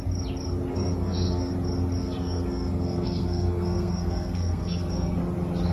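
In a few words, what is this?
cricket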